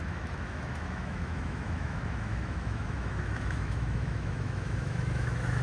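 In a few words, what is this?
vehicle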